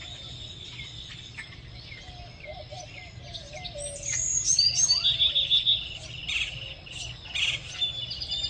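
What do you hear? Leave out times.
Several songbirds singing together in a morning chorus: overlapping chirps, whistles and trills, with one short trilled phrase coming back several times.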